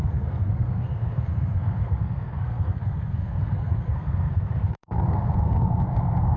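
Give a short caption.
Steady, loud storm noise with most of its weight in a low rumble, as of wind and heavy rain on the microphone.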